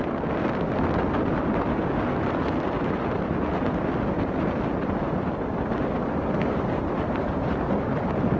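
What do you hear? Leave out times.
Wind rushing over the microphone, mixed with the road noise of a moving car.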